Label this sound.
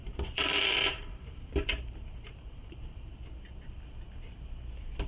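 metal hardware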